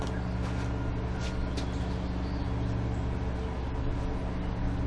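Steady droning engine hum, even and unchanging, with a few light clicks over it.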